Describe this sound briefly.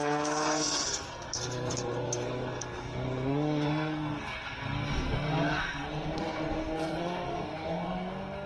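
Rally-sprint car engines rising in pitch through the gears on a gravel track.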